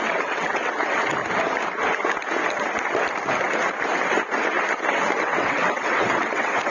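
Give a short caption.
Audience applauding in a hall.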